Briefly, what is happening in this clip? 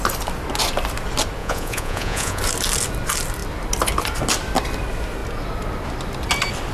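Scattered footsteps and sharp clicks and taps on a pavement as an old wooden street door is handled and pushed open.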